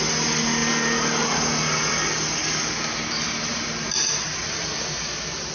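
A plate clinks once against the tiled floor about three and a half seconds in while a monkey eats rice from it, over a steady high chirring of insects and a low hum.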